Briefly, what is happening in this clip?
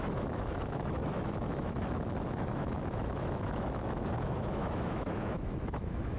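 Wind rushing over the microphone of a moving motorcycle, with low engine and road rumble underneath.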